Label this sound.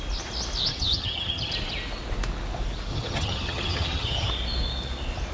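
bird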